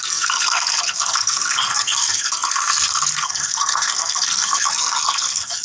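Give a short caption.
Water spraying onto garden plants. A few scattered knocks come first.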